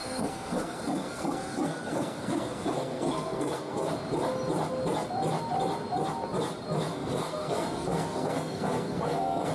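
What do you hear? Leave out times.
Coal-fired narrow-gauge steam locomotive working, its exhaust chuffing in a quick, even rhythm, with steam hiss.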